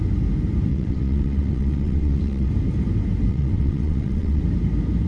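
Boeing 737-800 cabin noise on final approach, heard from a window seat: a steady low rumble of the engines and rushing air, with a faint thin steady whine above it.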